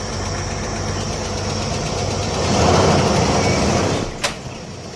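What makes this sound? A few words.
vehicle engine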